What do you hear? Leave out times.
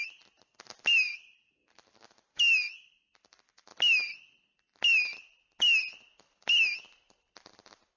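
Fireworks going off.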